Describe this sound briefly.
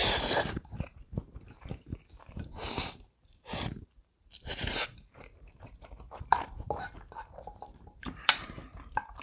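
Close-miked eating of Samyang Cream Carbo Buldak instant noodles.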